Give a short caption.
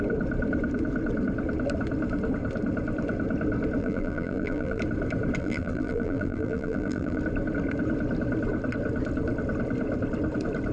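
Steady engine drone heard underwater, muffled through the water, with scattered faint clicks.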